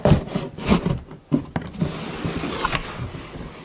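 Cardboard box being opened by hand: a few sharp taps and knocks, the loudest about a quarter-second in, then about a second and a half of cardboard rubbing and sliding as the lid comes open.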